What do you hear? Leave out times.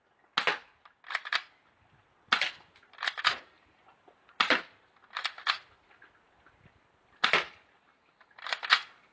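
Toy BB rifle being fired.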